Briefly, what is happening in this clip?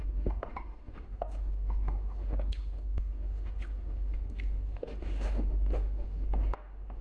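Close-miked mouth sounds of a person chewing a mouthful of sticky rice (xôi) with coconut-cream sauce and crunchy coconut strips: wet smacking and sticky clicks, many in quick succession, over a steady low hum.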